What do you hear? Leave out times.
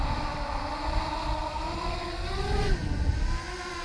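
6-inch racing quadcopter's brushless motors spinning 6x4 bullnose propellers, a steady whine taking off and hovering.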